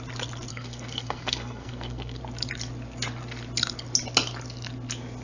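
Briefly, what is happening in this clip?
Close-miked wet chewing and lip-smacking of two people eating hot chicken wings and pizza: a continuous run of short, sticky mouth clicks and smacks over a steady low hum.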